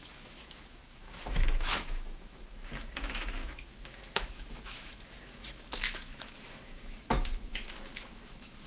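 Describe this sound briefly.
Handlebar tape being wrapped tightly around a road bike's drop bar: irregular rustling and crackling of the tape and its peeled paper backing strip, with scattered clicks and a few low handling thumps.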